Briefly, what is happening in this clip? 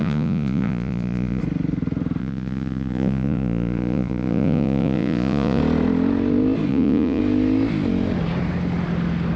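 Suzuki RM-Z250 motocross bike's single-cylinder four-stroke engine running under way, its pitch climbing and falling again and again as the rider accelerates and eases off, over a steady rushing noise.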